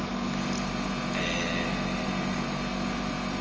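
A steady low hum of room noise, with faint voice sounds now and then.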